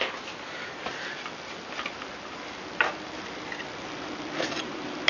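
Scattered light clicks and taps at irregular spacing from handling the drill press and its clamped work, with a faint steady hum coming in about three seconds in.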